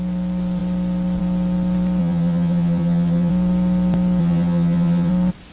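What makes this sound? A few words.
electrical hum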